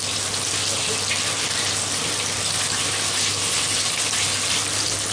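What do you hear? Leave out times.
Flour-coated chicken leg piece deep-frying in hot oil: a steady sizzle with many small crackling pops. A steady low hum runs underneath.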